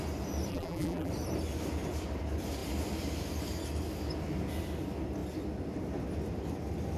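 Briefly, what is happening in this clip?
MTR M-Train (Metro Cammell electric multiple unit) heard from inside a passenger car as it runs through the tunnel, with a steady loud rumble of wheels on rail.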